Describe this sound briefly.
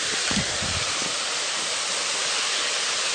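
Small forest creek running over rocks: a steady rush of water.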